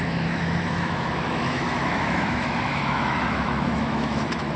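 Road traffic: cars driving past, a steady engine hum with tyre noise that swells and fades as a car goes by in the middle. A couple of short clicks near the end.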